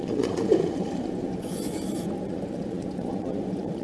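Yamaha outboard motor idling steadily, a constant low hum, with a brief hiss about two seconds in.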